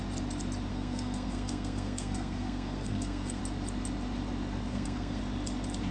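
Steel grooming scissors snipping through a Maltese's leg coat: runs of quick, crisp clicks with short pauses between them, over a steady low hum.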